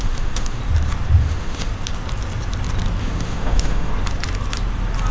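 Origami paper crinkling and crackling as it is creased and folded by hand: scattered sharp clicks throughout, over a dull, uneven low rumble from handling.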